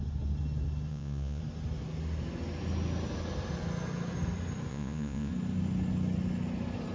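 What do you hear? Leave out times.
Cross Country Class 221 Super Voyager diesel-electric train accelerating away, its underfloor Cummins diesel engines running hard under load. The sound swells and fades as each car passes, with a high whine that rises slowly in pitch as the train gathers speed.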